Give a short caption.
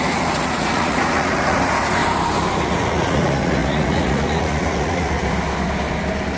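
Eicher 333 35 HP diesel tractor engine running steadily under load, driving a wheat thresher, with the thresher's continuous mechanical noise mixed in.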